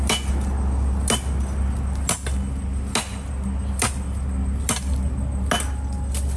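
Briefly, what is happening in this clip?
Firewood being chopped by hand.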